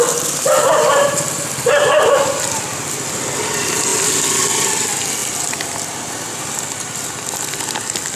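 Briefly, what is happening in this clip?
Puppies whining and yelping: four long, wavering cries in quick succession, after which only a faint steady background remains.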